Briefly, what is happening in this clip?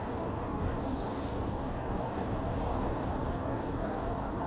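Steady road and engine noise heard from inside a moving car.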